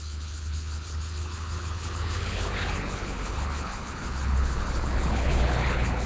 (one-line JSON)
{"title": "Jianxing Rd., Taitung City - Cicadas sound", "date": "2014-09-04 17:48:00", "description": "Cicadas sound, Traffic Sound", "latitude": "22.70", "longitude": "121.04", "altitude": "52", "timezone": "Asia/Taipei"}